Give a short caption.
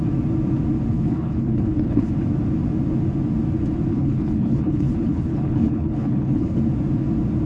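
Steady low rumble inside the cabin of a Boeing 777-300ER airliner during its descent: engine and airflow noise, even in level throughout.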